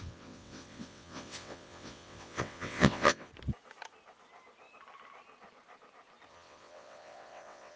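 German Shepherd dog panting close by in quick rasping breaths, loudest in a rapid run of breaths about two and a half seconds in.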